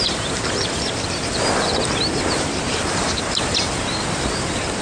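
Small birds chirping and twittering continuously in many short high calls, with two sharp clicks about three and a half seconds in.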